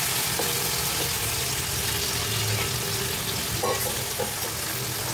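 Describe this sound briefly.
Half-boiled potatoes and onion masala sizzling steadily in hot oil in a kadai just after a splash of water has gone in, with a few light knocks.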